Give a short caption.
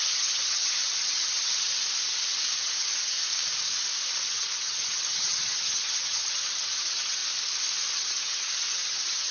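Marinated chicken pieces frying in oil in a frying pan, sizzling with a steady high hiss.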